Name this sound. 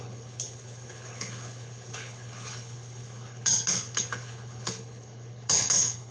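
cookware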